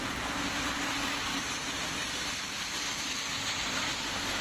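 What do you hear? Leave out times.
Heavy rain falling steadily, with vehicles driving through the flooded intersection and their tyres hissing on the wet road.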